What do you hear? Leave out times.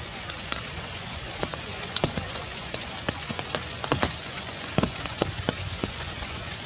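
Steady rain falling through tree foliage.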